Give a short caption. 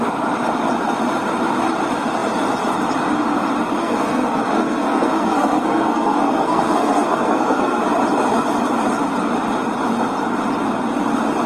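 Model railroad freight cars rolling past on the track: a steady rumble of small metal wheels running over the rails.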